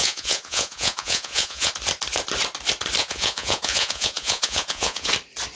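A tarot deck being shuffled by hand: a fast, even run of quick card clicks that stops shortly before the end.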